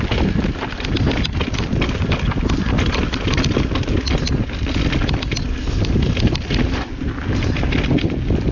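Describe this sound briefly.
Mountain bike riding down a dry dirt trail, heard from a camera on the bike or rider: wind buffeting the microphone over the tyres on loose ground and a constant clatter of small knocks and rattles from the bike.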